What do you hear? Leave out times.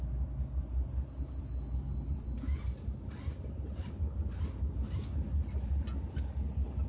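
Wind buffeting the microphone: a heavy, uneven low rumble.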